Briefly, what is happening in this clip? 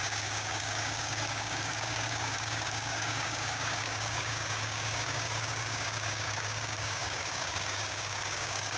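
Two Rolls-Royce turboprop engines running together on their test trailers, turning their propellers, loud and steady with a high turbine whine over a low drone.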